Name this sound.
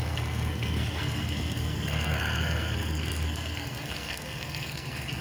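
engine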